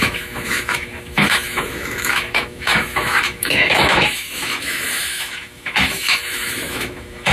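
Flat iron hair straightener being worked through hair: scattered faint clicks and soft rustling, with a longer rustle about three and a half seconds in.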